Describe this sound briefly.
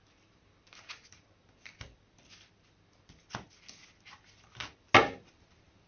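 Soft taps and knocks of a tarot deck being cut into piles, set down and gathered back up on a tabletop.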